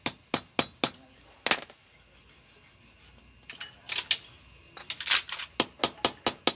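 Rapid, sharp metal clicks, about four a second, from a hand tool being worked on a small diesel engine during an oil change. The clicking stops for a couple of seconds, then two short scrapes, then it starts again near the end.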